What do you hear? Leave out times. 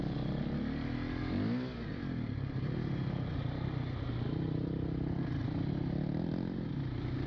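Four-stroke single-cylinder enduro dirt bike engine being ridden off-road, its revs rising and falling constantly as the throttle opens and shuts.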